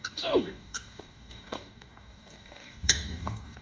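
Squeaker in a stuffed dog toy squeaking as dogs chew on it: a few short, high squeaks, the loudest about two and a half seconds in.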